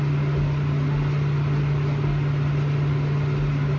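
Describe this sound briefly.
A steady low mechanical hum with one constant low tone that never changes.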